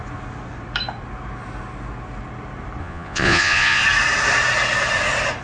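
A sharp click, then a thin jet of alcohol from a 1.4 mm needle, driven by a metering pump, hissing into a plastic beaker for about two seconds before cutting off sharply as the 20 ml dose ends.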